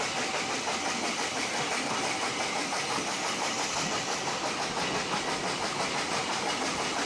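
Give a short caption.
A narrow-gauge steam train on the move, heard from an open carriage window: the steady clatter of the carriages running over the track, with steam hiss from the Beyer, Peacock 0-6-0 tank locomotive working at the head of the train.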